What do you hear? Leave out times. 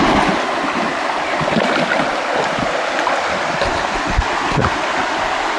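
Water rushing at a stream crossing, with scattered knocks and rattles.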